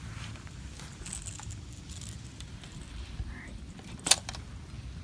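Small clicks and rattles of a handled fishing rod and spinning reel, then one sharp, loud knock a little over four seconds in, a knock that did not sound good.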